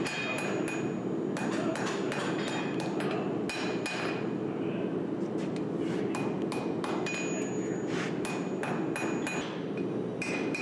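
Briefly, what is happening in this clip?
Hammer blows on red-hot steel over an anvil during forging.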